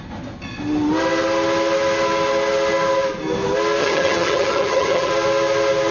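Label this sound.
train whistle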